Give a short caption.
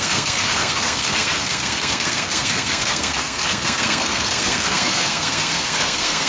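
Heavy rain pouring down steadily in a thunderstorm.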